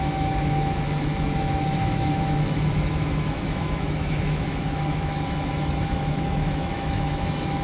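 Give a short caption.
Steady drone of heavy diesel machinery: a concrete mixer truck running with its drum turning as it pours concrete, alongside an excavator.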